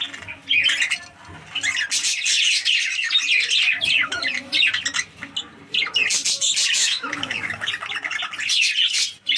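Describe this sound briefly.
Budgerigars chattering and squawking.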